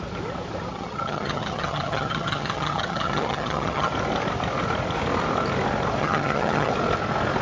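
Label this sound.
steam engine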